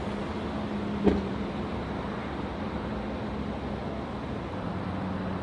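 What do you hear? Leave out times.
Steady engine rumble.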